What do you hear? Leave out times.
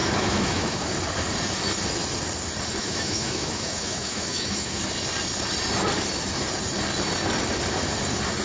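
Coal gondolas of a train rolling past close by on a curve: a steady rumble of steel wheels on rail with a continuous high-pitched squeal, typical of wheel flanges rubbing the curving rail.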